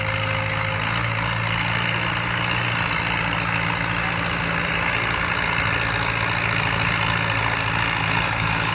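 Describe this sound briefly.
Antique farm tractor engine running steadily under full load as it drags a weight-transfer pulling sled.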